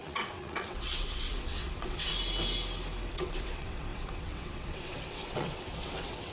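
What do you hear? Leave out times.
Utensil stirring and clinking against a cooking pot.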